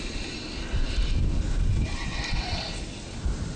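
Gusty wind buffeting the microphone in uneven low rumbles, with a few faint higher-pitched sounds in the middle.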